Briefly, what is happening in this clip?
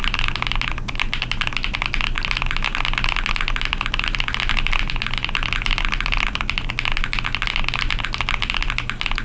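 Typing on a plateless Studio Kestra Nue 60% mechanical keyboard with lubed Cthulhu linear switches and PBT keycaps. It starts as a few short runs of rapid keystrokes with brief pauses between them.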